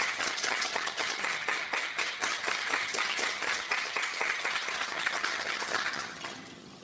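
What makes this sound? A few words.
audience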